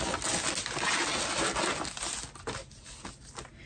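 Packaging sleeve of a cross stitch kit crinkling and rustling as it is handled and the printed canvas is pulled out. The rustling is busiest in the first two seconds and dies down to faint handling near the end.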